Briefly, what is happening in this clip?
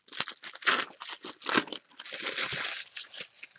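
Foil wrappers of 2020 Bowman Chrome baseball card packs being torn open and crumpled by hand: a run of irregular crinkling rustles with short pauses between them.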